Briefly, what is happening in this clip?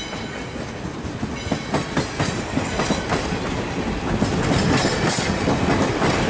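Steam whistle of an ALCo-built 2-8-2 Mikado locomotive blowing a chord of several tones in long blasts.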